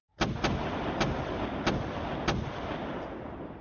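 A loud burst of gunfire: about five sharp shots at uneven spacing over a dense rumble that fades away slowly.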